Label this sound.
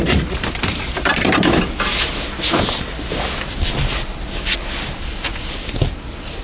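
handling noise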